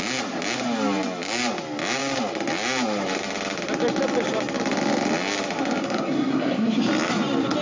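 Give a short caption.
Off-road motorcycle engine revving up and down over and over while the bike is worked over a tyre obstacle, with crowd voices and shouting throughout.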